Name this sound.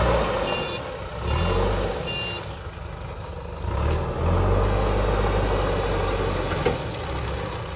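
backhoe loader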